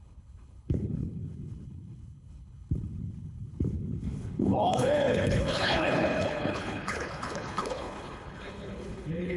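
Three sharp knocks of a cricket ball off bat and floor, echoing in a large indoor hall, then men shouting loudly for a couple of seconds from about halfway through, dying down into talk.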